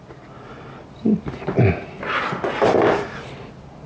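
Soft handling noises: after about a second of quiet, a few faint rustles and light bumps as a small solar panel is laid on a table and a bundle of USB charging cables is picked up.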